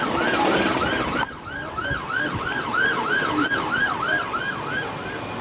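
Emergency vehicle siren in a fast yelp, about three rising-and-falling sweeps a second, becoming quieter about one and a half seconds in.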